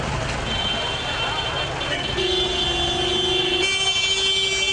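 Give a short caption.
Noisy street crowd din.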